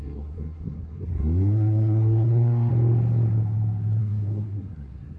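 Duramax diesel engine in a lifted Chevrolet Silverado plow truck, running low, then revving up about a second in and holding a steady, loud pull for about three seconds before easing back off.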